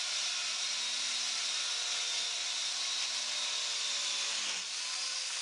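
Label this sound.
angle grinder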